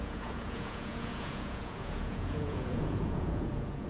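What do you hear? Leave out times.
Engine of a canal passenger boat running with a low, steady rumble as it comes alongside the pier, mixed with water churning against the hull.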